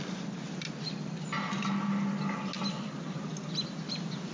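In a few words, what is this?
fishing gear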